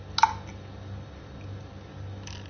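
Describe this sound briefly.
Blended mint-lemon juice being strained through a stainless steel tea strainer into a glass mug: a few light metal clinks.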